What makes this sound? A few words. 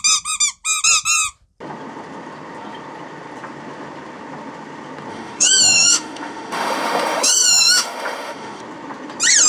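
squeaky toy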